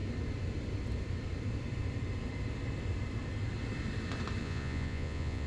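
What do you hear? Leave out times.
Steady low hum and drone of running heating equipment, such as a blower or burner, with a faint steady high whine over it.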